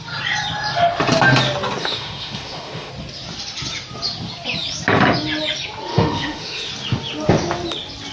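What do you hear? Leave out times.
Scattered knocks and scrapes of a wooden pestle and a metal spoon in a clay mortar as green papaya salad is pounded and mixed.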